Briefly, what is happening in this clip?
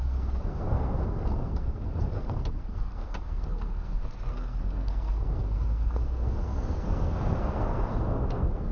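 Car driving on a rough, cracked and cobbled road.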